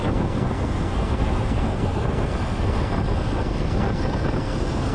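Steady wind buffeting on the microphone of a bike-mounted camera at about 60 km/h, with road-bike tyres rumbling on asphalt underneath.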